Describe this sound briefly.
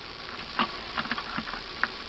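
Scattered small clicks and taps of hands handling electrical wiring and a hand tool inside a fibreglass boat console, over a steady background hiss.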